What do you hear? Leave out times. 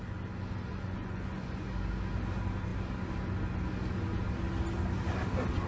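Steady low hum under an even background noise, growing slightly louder, with no clear animal sound.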